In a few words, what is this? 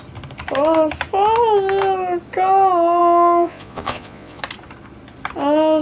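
child singing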